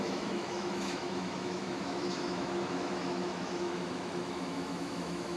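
The Royal Express electric train, a converted Izukyu 2100 series set, moving slowly along the platform: a steady hum and rumble from its motors and wheels that eases slightly, with a brief click about half a second in.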